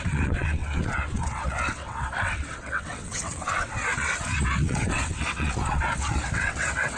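Dogs moving and making sounds close to the microphone, with irregular low thumps and rumbles.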